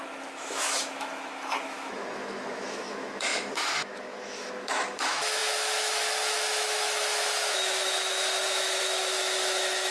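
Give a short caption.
A power tool running steadily.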